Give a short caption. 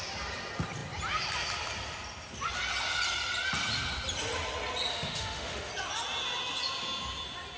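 Indoor volleyball rally.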